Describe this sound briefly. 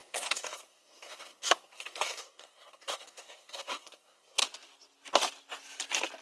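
Runner ducks quacking softly in short strings of calls, some in quick runs of several notes.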